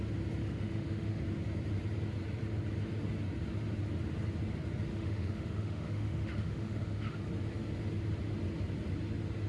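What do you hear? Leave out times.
Combine harvester running while harvesting corn, heard from inside the cab: a steady low drone with a constant hum above it.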